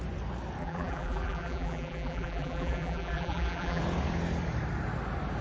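Road traffic going by: a steady wash of tyre and engine noise with a heavy vehicle's low engine hum underneath, growing a little louder about three and a half seconds in.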